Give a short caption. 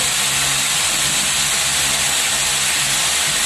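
INGCO 1500W rotary hammer in chisel (demolition) mode, its chisel bit hammering continuously into a concrete column. The blows come rapid and steady, chipping away the concrete.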